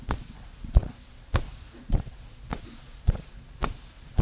Sound effects > Human sounds and actions
I use my notebook and rub my fist onto it though the noise is quiet because I use the front
notebook, soundeffect